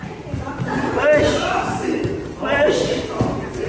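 Two short calls from young children, high-pitched and without clear words, about a second in and again near three seconds, with light thuds in between.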